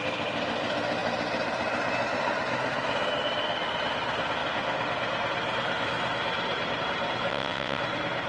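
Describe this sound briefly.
Scania R500's V8 diesel engine running steadily as the truck drives slowly past at close range.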